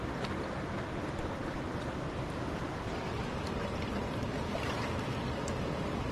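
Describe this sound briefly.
Steady rushing noise of wind and water, with a few faint clicks scattered through it.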